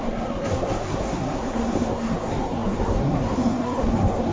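A whiteboard eraser rubbing across a whiteboard in uneven strokes, over a steady room hum.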